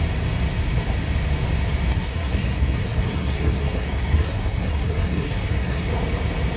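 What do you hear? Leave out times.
Steady low rumble inside an NSB Class 72 electric multiple unit under way, the running gear and motors making an even drone with no change in pitch.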